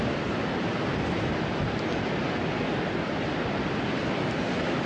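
Steady rush of wind buffeting the microphone.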